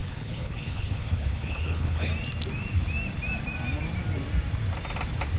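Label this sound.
bird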